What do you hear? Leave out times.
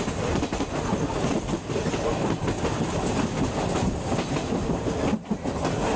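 The Sóller railway's electric train running, heard from on board: steady rumble and rattle with the wheels clicking over the rail joints, dipping briefly a few times.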